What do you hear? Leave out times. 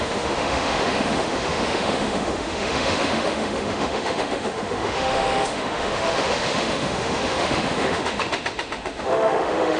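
Freight cars of a long train rolling past close by, steel wheels clicking over the rail joints above a steady rumble.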